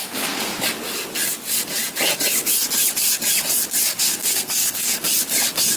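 Tip of a water-reveal pen scrubbing back and forth across a water-reveal colouring page: faint, quick, even rubbing strokes, several a second, which grow stronger about two seconds in.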